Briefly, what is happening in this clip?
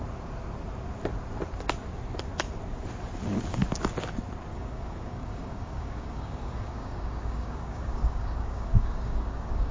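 Wind rumbling and buffeting on the microphone.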